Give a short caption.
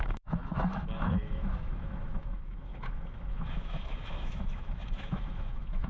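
A boat's motor running steadily, with wind on the microphone.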